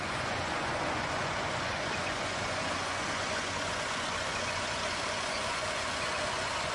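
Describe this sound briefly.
Ford Model T four-cylinder side-valve engines running at low speed as the cars drive past one after another.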